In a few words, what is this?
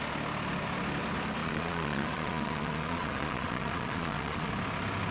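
angle grinder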